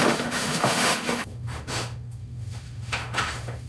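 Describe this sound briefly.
Scattered sharp clicks, snips and knocks of scissors and packaging as a mountain bike is freed from its cardboard shipping box, over a steady low hum.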